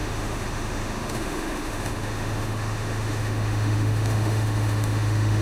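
Steady low electrical hum with faint hiss: the background tone of the recording, with no sounds of activity on top.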